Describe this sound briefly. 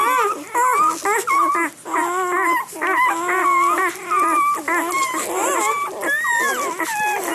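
Newborn red Doberman pinscher puppies squeaking and whimpering together while they nurse. Many short rising-and-falling cries overlap without a break.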